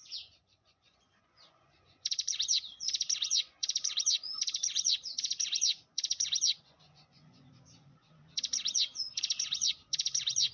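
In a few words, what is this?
songbird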